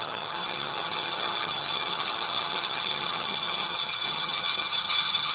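Metal lathe running while its tool takes a light 0.2 mm facing cut across a VW Beetle flywheel's clutch face: a steady motor hum under an even cutting noise, with a steady high-pitched whine from the cut coming in just after the start.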